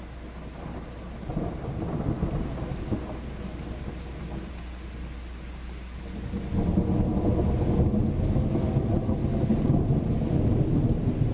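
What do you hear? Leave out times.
Thunder rumbling over steady rain.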